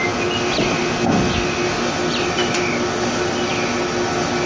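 Two dull thumps about a second in, the second the louder, as padded vinyl boat-interior panels are handled in a pickup truck, while a bird chirps repeatedly, each call a quick downward slide, over a steady low hum.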